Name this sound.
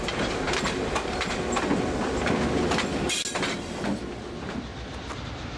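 train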